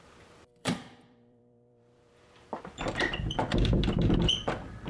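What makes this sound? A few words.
door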